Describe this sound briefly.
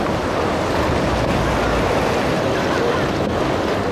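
Mako center-console boat with a Yamaha outboard running through rough inlet chop: a steady rush of water and spray off the hull with a few sharp slaps, under heavy wind rumble on the microphone.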